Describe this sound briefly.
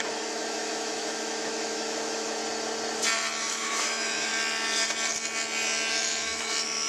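Wood jointer running.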